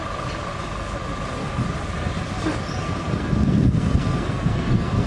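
Thunder rumbling low, building about one and a half seconds in and loudest in the second half.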